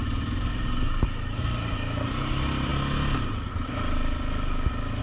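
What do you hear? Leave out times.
Yamaha Raptor 700R SE quad's single-cylinder four-stroke engine running while being ridden, its pitch rising and falling with the throttle.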